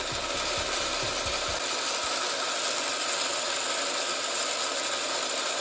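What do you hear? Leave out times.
Motor-driven 3D-printed Nipkow disc mechanism of a homemade mechanical TV spinning.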